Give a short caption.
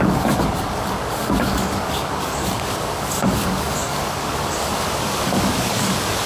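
Handling a chainsaw being readied for use: a few scattered plastic clicks and knocks.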